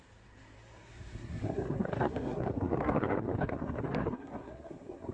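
Wind buffeting the camera microphone: a gust of rumbling noise comes in about one and a half seconds in, lasts a couple of seconds and cuts off suddenly. A faint low hum sits beneath it at the start.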